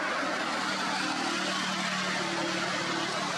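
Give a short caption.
A motor engine running steadily under a wash of noise.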